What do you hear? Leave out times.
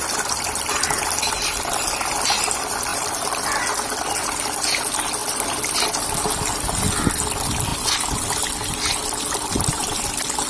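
Water pouring from the plastic-bottle spouts of a small homemade stone fountain and splashing steadily into the pool below.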